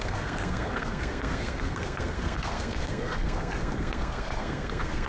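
Inline skates rolling and clacking on asphalt, many short sharp clicks scattered through, with indistinct voices of people chatting in the background.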